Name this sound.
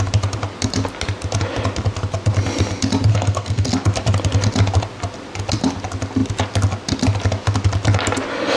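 keyboard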